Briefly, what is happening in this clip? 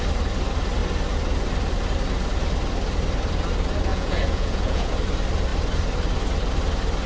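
Airport shuttle bus heard from inside, its engine and road noise making a steady low rumble.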